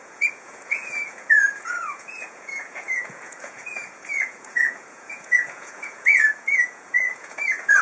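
Five-week-old puppies whining and squeaking: a rapid string of short, high, squeaky whines, many sliding down in pitch, about two to three a second.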